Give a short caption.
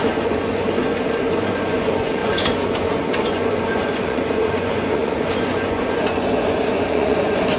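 Forging-press machinery running with a steady drone.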